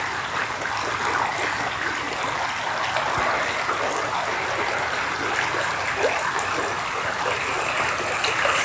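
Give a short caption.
Shallow creek water flowing and trickling over a sandy bed, faint and steady.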